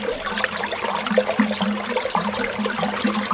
Differdange, Luxembourg - Water flowing
Into the underground ore mine, sound of water flowing in a tube.
16 April 2017